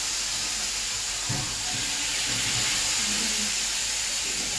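A steady high hiss, with faint murmured voices underneath it.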